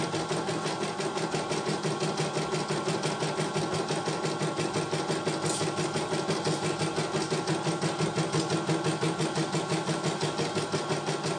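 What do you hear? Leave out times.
CNY E900 computerized embroidery machine stitching with a fast, steady needle rhythm.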